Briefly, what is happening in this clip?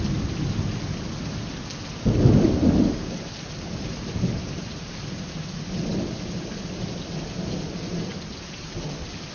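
Steady rain with rolling thunder rumbling underneath.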